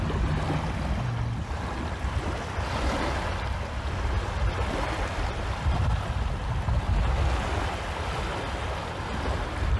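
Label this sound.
waves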